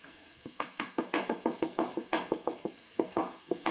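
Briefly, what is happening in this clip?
Kitchen knife chopping boiled potato on a plastic cutting board.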